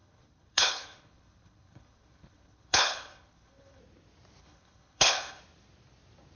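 Three sharp strikes of a Seon master's staff (jujangja) on the wooden dharma seat, about two seconds apart, each ringing briefly. This is the ritual staff-striking that opens a Korean Seon dharma talk.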